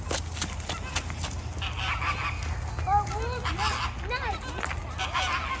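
A flock of flamingos giving short, nasal, goose-like honking calls, repeated several times from about halfway in.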